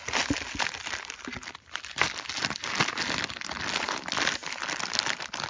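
Plastic bubble-wrap packaging crinkling and crackling as hands handle it and lift it out of a cardboard shipping box, with many irregular small crackles.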